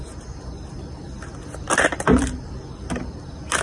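Tarot cards being pulled from the deck and laid out: two sharp card snaps about halfway through, a fainter one, and another near the end.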